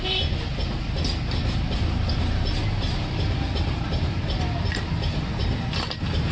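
A steady low engine rumble runs throughout, with a few short sharp metal clicks as transmission gears and shafts are set into an aluminium motorcycle crankcase half.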